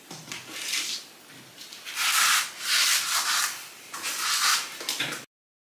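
Paper CD booklet and clear plastic CD case being handled: four bursts of rustling and plastic rubbing, loudest in the middle. The sound cuts off suddenly shortly before the end.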